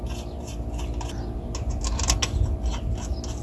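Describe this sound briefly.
Bolts being threaded in by hand on the inner flange of a new CV axle on a Chevy Silverado: small metallic scrapes and clicks.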